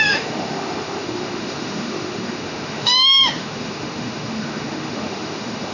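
Kitten meowing to be fed: the tail of one high-pitched meow at the very start, then one short high meow about three seconds in.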